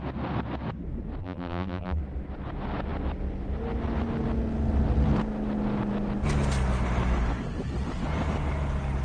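Heavy low rumble of truck and car engines in city traffic, layered with pulsing, droning low tones of a film score. A broad rushing hiss swells in suddenly about six seconds in.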